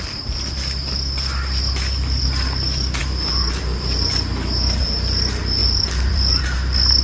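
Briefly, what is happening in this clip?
Insects trilling at a steady high pitch.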